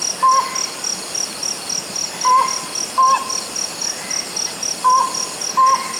Iriomote Jima - Iriomote Jima (daytime and night-time recordings)
Bird and amphibian life on Iriomote
recorded onto a Sony Minidisc recorder
Okinawa-ken, Japan, 5 May 2007, 22:00